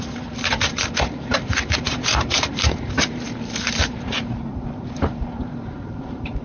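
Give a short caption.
Chef's knife chopping fresh parsley on a wooden cutting board.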